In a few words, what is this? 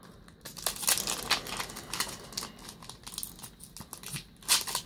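booster pack wrapper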